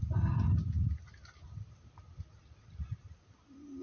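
Steady high-pitched drone of insects, with a low rumble over the first second and a short rising call near the end.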